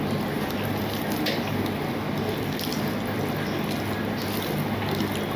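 Fingers mixing and pressing rice with curry on a steel plate: soft wet squishing with a few small ticks. A steady low hum runs underneath.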